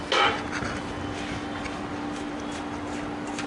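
A steel spoon knocking against a steel mixing bowl near the start, followed by a brief scrape, then a faint steady hum.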